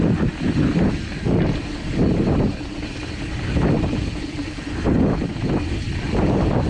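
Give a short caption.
A mountain bike rolls fast down a dirt singletrack. Wind rushes over the bike-mounted camera's microphone, the tyres roll on dirt, and the bike jolts and rattles over bumps at irregular intervals.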